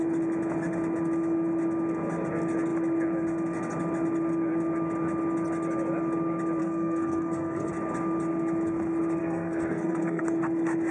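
Cabin noise of an Airbus A320 taxiing with its engines at idle, heard from a seat over the wing. It is a steady drone with a strong, constant humming tone.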